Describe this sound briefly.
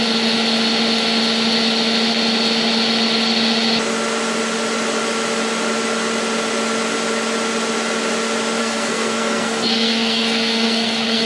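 Electric welding arc running with a steady buzzing hum and hiss.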